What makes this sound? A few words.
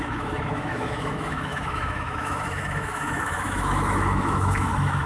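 vehicle engine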